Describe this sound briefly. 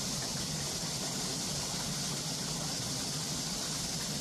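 Shallow mountain stream running over stones.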